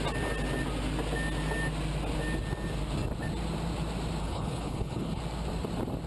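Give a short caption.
Volvo EC360LC excavator's diesel engine running steadily as it tracks overhead.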